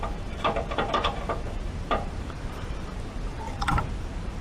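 Light clicks and taps of hands handling a motorcycle fuel line and its fittings, a small cluster early on and one sharper click near the end.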